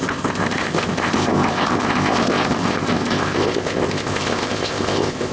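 Wheels of a hand-pushed camera dolly and a bicycle rolling over a rough dirt path, a steady crackling, crunching rattle of many small clicks.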